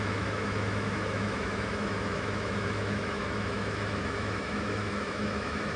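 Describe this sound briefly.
Rail grinding machine grinding newly laid rails, sparks flying from its grinding stones.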